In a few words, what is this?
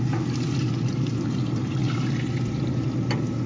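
pouring liquid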